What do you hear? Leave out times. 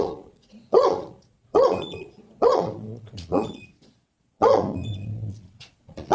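A dog barking in a shelter kennel.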